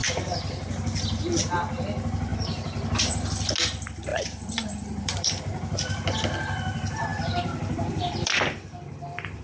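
A steady low engine hum runs under the window, with several sharp clicks and knocks, the loudest about three and a half seconds in and near eight and a half seconds in.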